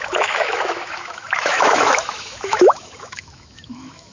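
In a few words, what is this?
water splashing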